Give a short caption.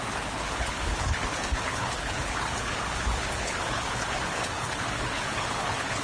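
Heavy rain falling steadily: a dense hiss of drops pattering on roofs, patio tiles and plastic garden chairs.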